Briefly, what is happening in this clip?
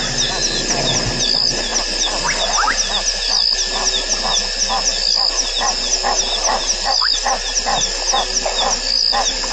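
Night chorus of frogs and insects at a waterhole. A steady high chirring of rapid ticks runs throughout.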